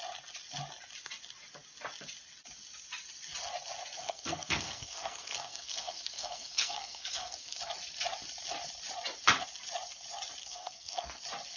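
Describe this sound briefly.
Antique Bing toy steam engine running under steam: a quick, steady rhythmic chuffing over a sputtering steam hiss.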